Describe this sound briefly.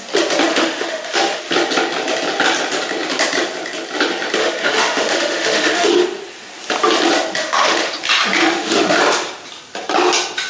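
Plastic toys being handled and knocked together on a tiled floor: irregular light clacks and rattles.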